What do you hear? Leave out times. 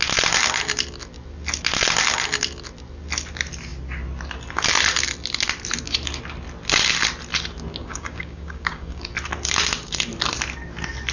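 Dried bread-shaped clay being squeezed and torn apart by hand, its hard crust cracking and crunching in repeated crackly bursts with short pauses between.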